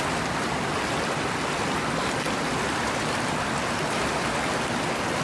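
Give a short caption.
Steady rush of a fast-flowing stream running over rocks.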